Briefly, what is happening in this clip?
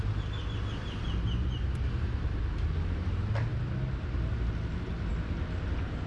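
Street traffic.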